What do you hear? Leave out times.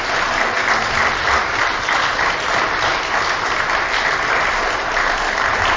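Audience applauding.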